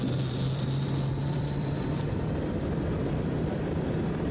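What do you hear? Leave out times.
Kawasaki GPZ900R inline-four motorcycle engine under way at road speed, under heavy wind rush on the microphone.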